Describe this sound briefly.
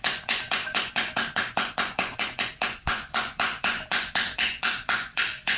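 A few scattered knocks and clatters.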